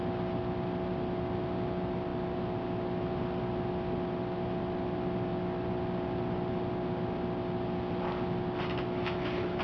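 Steady electrical hum over a low hiss, with a few short, faint sounds near the end.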